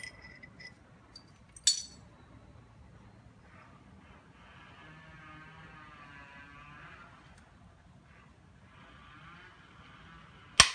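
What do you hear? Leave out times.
Flintknapping percussion: a hand-held percussor striking the edge of a stone piece being thinned from a nodule.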